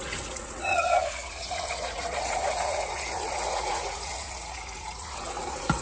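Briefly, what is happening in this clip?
Kitchen faucet running, its stream splashing into a titanium camping pot and the stainless-steel sink as the French press is rinsed out.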